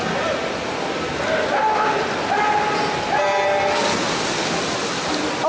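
Crowd voices echo around an indoor pool. About three and a half seconds in, a sharp start signal sounds as the backstroke swimmers push off the wall, followed by a steady rush of splashing.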